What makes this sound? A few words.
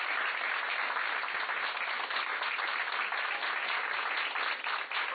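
applause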